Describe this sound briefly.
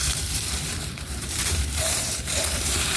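Plastic cling film crinkling and crackling irregularly as hands fold and crumple it around a small circuit board, over a low steady rumble.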